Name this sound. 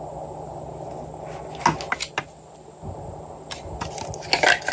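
slime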